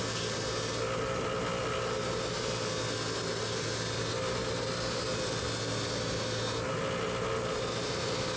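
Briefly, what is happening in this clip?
Bench grinder running with a small steel brake part held against its spinning wheel: a steady motor hum under a grinding hiss that strengthens and eases a few times as the part is pressed and turned.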